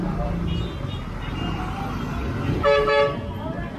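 A vehicle horn gives two short toots in quick succession about three seconds in, over steady street traffic and voices.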